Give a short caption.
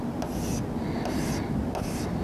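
Stylus tapping and sliding on the glass of an interactive touchscreen board as diagonal hatch lines are drawn.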